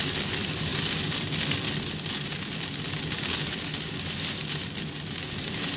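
Rain falling steadily on a car's roof and windshield, heard inside the cabin, over the low drone of the car driving on a wet road.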